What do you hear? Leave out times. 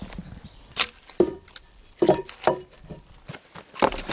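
Firewood being worked for a campfire.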